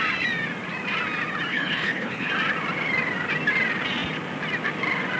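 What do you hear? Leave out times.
A flock of birds calling noisily, many short overlapping cries without pause.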